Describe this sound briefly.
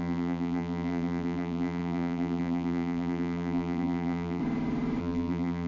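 1968 Dodge Dart drag car's small-block Mopar V8 heard from inside the cabin while driving.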